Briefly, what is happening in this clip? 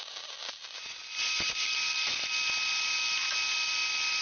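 MIG welding on steel strap iron.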